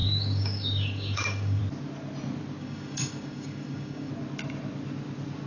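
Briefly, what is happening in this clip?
A few sharp clinks of a spoon against ceramic bowls.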